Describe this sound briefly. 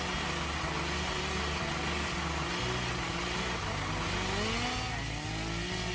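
Tractor engine sound running steadily, its pitch swelling and falling in slow waves.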